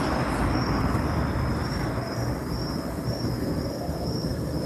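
Crickets chirping faintly, a high pulsing trill in an even rhythm, over low background noise.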